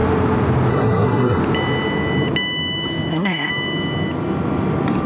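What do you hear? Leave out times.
South Western Railway electric train at the platform with a steady running noise.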